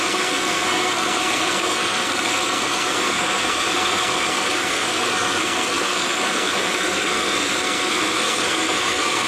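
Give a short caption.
Knocks and clicks as the personal blender's blade cap is fitted and the cup is set on the motor base.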